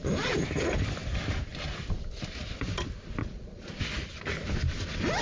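Zipper on a rooftop tent's fabric window panel being pulled along in short rasping strokes, with a few sharp clicks in between.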